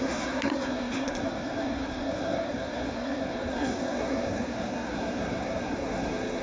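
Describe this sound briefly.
Steady hum of running equipment, with a few steady tones in it, broken by a handful of short sharp clicks.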